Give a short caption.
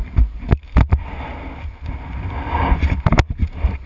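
Handling noise on an action camera and its mount.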